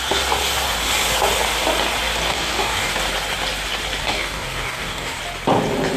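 Blended spice paste of onion, garlic, ginger, galangal and lemongrass sizzling steadily as it lands in hot oil in a wok, the sizzle starting suddenly as the paste goes in. A wooden spatula scrapes it from the bowl, with light clicks and two louder knocks near the end.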